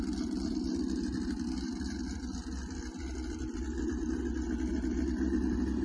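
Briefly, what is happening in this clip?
ProCharger F1A-supercharged 4.6-litre V8 of a Mustang SVT Cobra 'Terminator' running at idle, its level swelling and easing gently.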